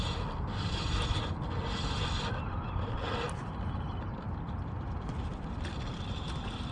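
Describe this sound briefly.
Spinning reel being cranked to reel in a hooked fish, its gears whirring in several short stretches with brief pauses between, over a steady low rumble.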